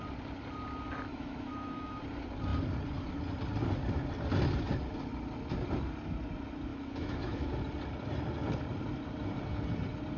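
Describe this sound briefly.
Mack LR garbage truck with a McNeilus ZR automated side-loader body running while it works curbside carts, with sharp knocks and bangs now and then.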